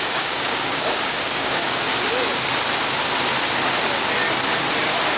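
Heavy rain falling steadily, a dense even hiss, with faint voices now and then.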